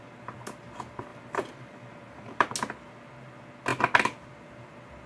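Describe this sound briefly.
AA batteries being handled and pressed into a battery holder.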